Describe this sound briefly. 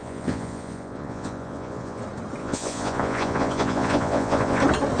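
A 15-inch gauge steam locomotive running slowly past at close range.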